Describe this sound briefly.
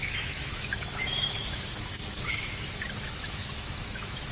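Outdoor bush ambience: a steady low rumble with many short, high bird calls scattered throughout.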